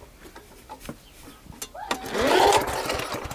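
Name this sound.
lawn mower engine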